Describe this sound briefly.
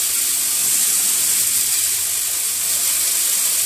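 Hardware weighing and packing line running: vibratory bowl feeders and conveyors shaking small metal parts such as screws, making a steady, high, hissing metallic rattle.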